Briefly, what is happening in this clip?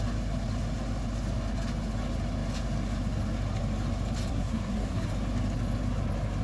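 Punni combine harvester running close by while cutting soybeans: a loud, steady engine and machinery drone, with scattered sharp clicks.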